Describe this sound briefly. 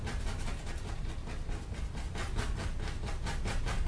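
Oil-paint brush scrubbed rapidly back and forth across a stretched canvas, blending colour in with short horizontal strokes.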